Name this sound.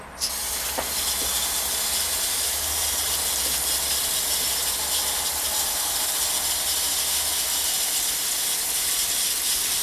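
garden hose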